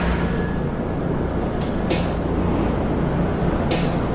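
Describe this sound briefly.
Machinery running steadily.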